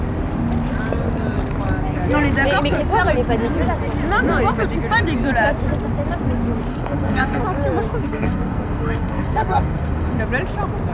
Île de la Cité, Paris, France - Tourists and sun
Young tourists discuss about sexfriends, water of the Seine river is flowing on stairs, a big tourist boat begins to navigate.